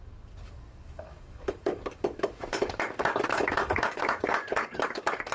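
Small audience applauding, individual claps distinct, starting about one and a half seconds in.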